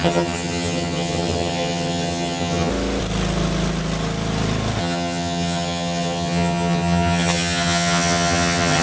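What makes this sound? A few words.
garden tractor engine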